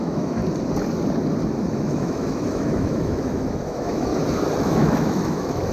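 Rushing river rapids and paddles pulling through the water from an inflatable raft, with wind buffeting the microphone. The rushing grows a little louder over the second half as the raft nears the white water.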